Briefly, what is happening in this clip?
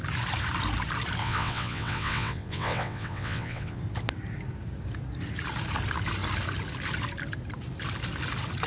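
Dry sand-cement chunks crumbled by hand.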